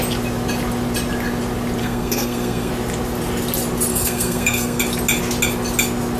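Light clicks and clinks of cutlery against a dinner plate while eating, sparse at first and more frequent in the second half, over a steady low hum.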